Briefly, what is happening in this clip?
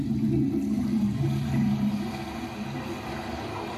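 Sound-design soundtrack of a projection artwork.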